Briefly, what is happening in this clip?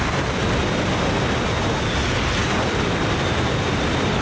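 Motorcycle engine running at road speed, with the steady rush of wind and road noise over the microphone.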